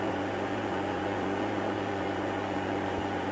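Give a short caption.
Aquarium pump humming steadily, a constant mains-driven drone with a low hum and a few higher tones over a light hiss.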